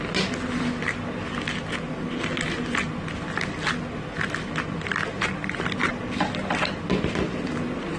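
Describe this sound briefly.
Crunchy foam-bead slime being pressed and kneaded by fingers: irregular crackling and popping clicks as the beads are squeezed through the sticky slime.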